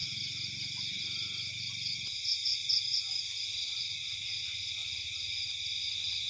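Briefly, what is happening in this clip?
Night insect chorus of crickets trilling steadily at several pitches at once, the highest pulsing in short chirps.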